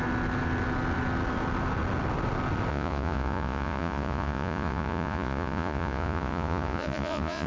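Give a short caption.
Yamaha FZ-09's three-cylinder engine running hard at highway speed, under heavy wind rush.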